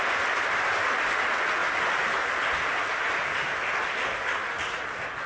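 Audience applause filling a large hall after a talk. It is steady and fades toward the end.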